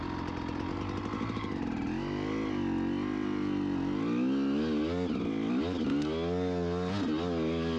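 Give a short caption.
Gas Gas EC 300 two-stroke single-cylinder engine under throttle, its pitch rising and falling as it is revved.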